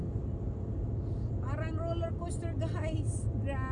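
Steady low road and engine rumble inside a car cruising on a highway, with voices talking in the cabin through the second half.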